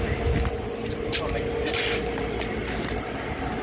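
Scattered light clicks and jingles, over a steady low hum and a rumble of street noise, with a louder thump about half a second in.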